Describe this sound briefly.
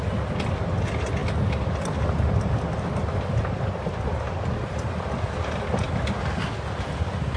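Riding in a golf cart over a sandy dirt track: a steady low rumble from the cart and its tyres, with wind buffeting the microphone and scattered small rattles and clicks.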